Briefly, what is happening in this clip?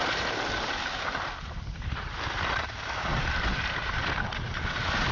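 Wind rushing over the microphone of a camera carried by a downhill skier, mixed with the hiss and scrape of skis on groomed snow; the rush rises and falls through the run.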